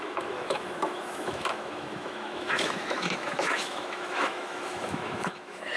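Irregular clicks and knocks of engine-bay parts and rubber hoses being handled by gloved hands under a car's bonnet, with one sharper knock about five seconds in.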